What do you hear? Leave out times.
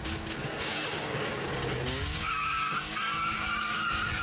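Car tyres squealing as they spin on a dirt track while the car's engine revs hard against a tow strap.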